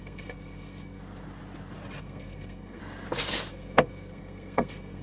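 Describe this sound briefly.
A heavy truck's engine running steadily at low revs.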